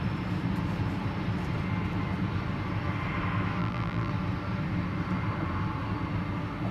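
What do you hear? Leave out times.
Loaded tank cars of an oil train rolling past on the rails: a steady, continuous rumble with a few faint thin high tones running over it.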